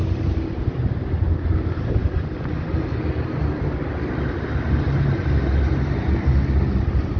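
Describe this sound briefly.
Wind buffeting the microphone, an uneven low rumble, over a faint steady background hum.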